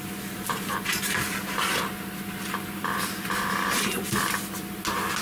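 Card stock being scored along a metal ruler for folding: several short scraping strokes of the tool on the card, with a few light clicks and taps, over a faint steady hum.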